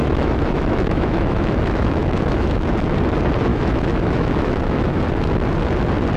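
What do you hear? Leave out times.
Harsh noise wall: a dense, unchanging wall of noise with no rhythm or pitch, heavy in the low and middle range with little top end.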